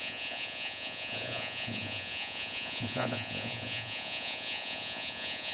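Small motor-driven drum coffee roaster turning over a butane camping-stove burner: a steady hiss with a fast, regular mechanical rattle from the rotating drum and its drive.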